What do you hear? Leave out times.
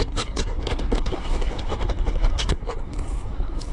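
Close-miked crunching and chewing of crisp raw vegetables: a quick, irregular run of sharp crackling clicks as bites of a green scalloped vegetable slice and broccoli are chewed.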